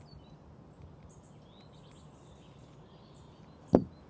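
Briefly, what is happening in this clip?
Small songbirds chirping: repeated short high notes and quick falling whistles over a faint low hum.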